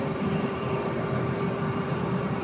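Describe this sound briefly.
Steady rumbling noise of gas burners heating large pans of boiling sugar syrup, with a faint constant hum.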